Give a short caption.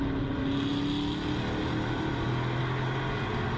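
Race truck's engine heard loud from inside the cockpit at racing speed.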